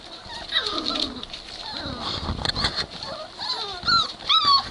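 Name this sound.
puppy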